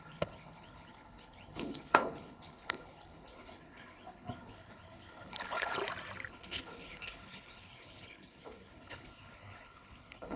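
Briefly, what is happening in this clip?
Small open boat on a river.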